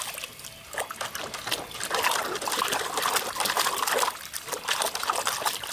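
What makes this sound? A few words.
water splashing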